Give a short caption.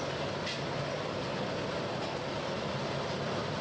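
Vadas deep-frying in a large kadai of hot oil: a steady, dense sizzle of bubbling oil, with a low steady rumble beneath it.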